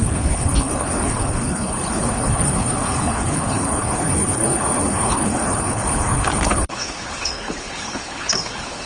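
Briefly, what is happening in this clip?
Outdoor ambience.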